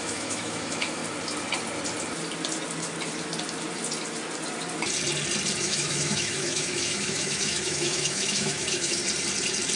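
Running water, like a tap or shower, a steady rush that steps louder about five seconds in and cuts off abruptly near the end.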